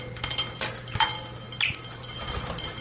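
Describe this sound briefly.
Budgerigars calling.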